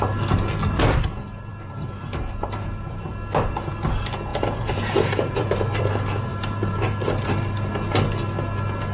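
Screwdriver turning out screws from a Commodore 128D's metal shield and plastic case: small clicks and scrapes, with a few sharper knocks as the tool and parts shift.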